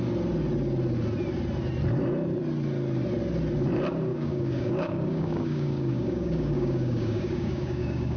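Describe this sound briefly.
2006 Jeep Grand Cherokee SRT8's 6.1-litre Hemi V8, through its Corsa dual exhaust, starting up with a brief flare, settling into a steady idle.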